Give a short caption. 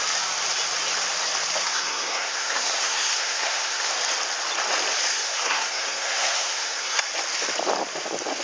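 Wind buffeting the microphone over the rush and slap of choppy water along a small boat's hull as it moves.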